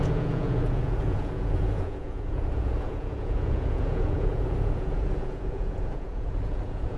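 Semi-truck diesel engine running, heard from inside the cab as the truck rolls slowly after a turn, with a steady low rumble that dips briefly about two seconds in.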